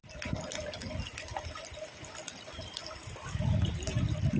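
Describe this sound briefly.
A small fire of dry bamboo and palm leaves being fed and starting to catch, with scattered sharp crackles and a soft rumble of flame later on, over the trickle of a shallow stream.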